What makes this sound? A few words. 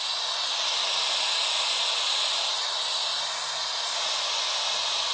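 static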